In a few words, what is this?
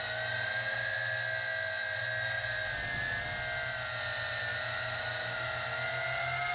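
drone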